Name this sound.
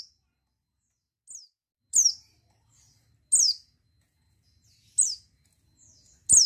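white-eye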